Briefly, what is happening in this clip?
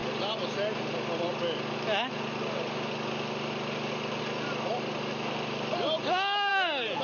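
A steady engine drone runs throughout, with voices faintly underneath.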